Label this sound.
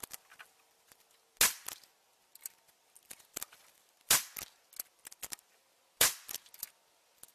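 rifle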